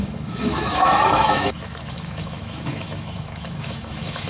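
Aluminium pot lid lifted off a pot of simmering curry: a scraping, ringing clink of metal on the pot's rim, loudest about a second in, which stops suddenly.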